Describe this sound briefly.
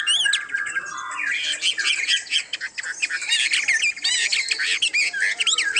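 Many caged songbirds chirping, squawking and singing at once, a dense chorus of overlapping calls and warbling phrases, with a couple of brief lulls.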